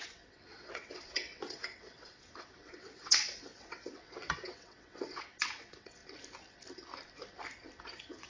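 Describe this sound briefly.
Eating pounded yam fufu and vegetable soup with fish by hand.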